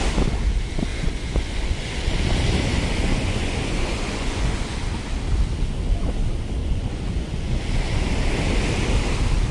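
Small waves breaking and washing up a sandy beach, the hiss of the wash swelling a few times, with heavy wind rumble on the microphone.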